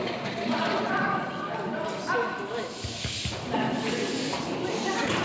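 A small dog barking during an agility run, mixed with a handler's called-out cues, echoing in a large indoor hall. A sharp, loud sound comes just before the end.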